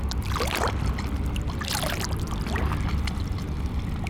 molo Audace, Trieste, Italy - gentle waves
project ”silent spaces”
5 September 2013, ~21:00